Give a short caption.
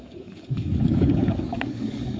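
Scuba diver breathing out through a regulator underwater.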